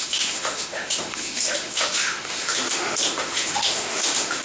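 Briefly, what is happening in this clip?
Footsteps on the floor of an anthracite coal mine tunnel with water dripping and splashing, an irregular patter of sharp clicks and splashes.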